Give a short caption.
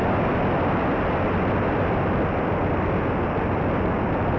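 Steady rushing noise of a Wing Wing Z-84 FPV flying wing in low, fast flight: its Multistar Elite 2204 brushless motor and 6x3 prop running, mixed with airflow noise on the onboard audio.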